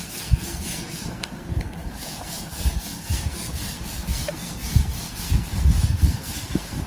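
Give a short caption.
Irregular rubbing and dull low bumps, like handling noise against a wooden table, over a faint steady hiss.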